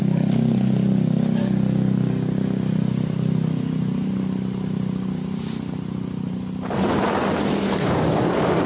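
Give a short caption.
Motorcycle engine running with a steady low hum.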